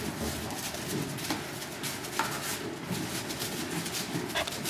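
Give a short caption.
Straw rustling and crunching under small hooves as newborn lambs move about a straw-bedded pen.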